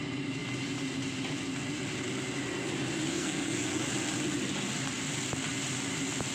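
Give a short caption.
Broth boiling hard in a wok: a steady bubbling rush.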